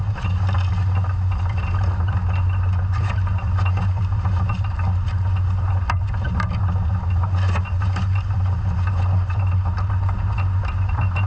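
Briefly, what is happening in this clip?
Underwater sound of a scallop survey dredge being towed along the seabed: a steady low drone with a constant wash of water noise and scattered light clicks and rattles.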